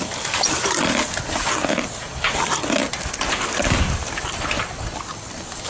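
White mule chewing carrots close up: irregular wet crunches, thinning out in the last two seconds.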